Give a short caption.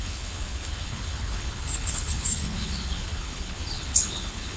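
Small birds chirping: short high calls, some in quick clusters, scattered throughout over a low steady rumble.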